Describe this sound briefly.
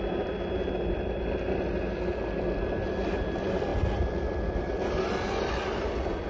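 RC rock crawler (HG-P411, Land Rover Defender body) crawling over a loose dirt slope: its 540 brushed electric motor and geared drivetrain whine steadily, with loose gravel crunching under the tyres and a few sharp clicks.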